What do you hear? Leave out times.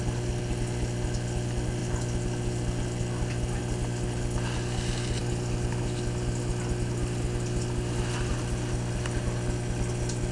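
Aquarium hang-on-back filter and powerhead running: a steady low electric hum over a hiss of moving water.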